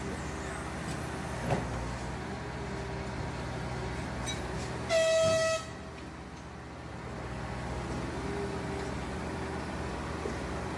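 A railway horn sounds one short, steady blast lasting under a second, about halfway through, as a warning at a level crossing where track workers are on the line. Beneath it runs a steady low rumble of engines.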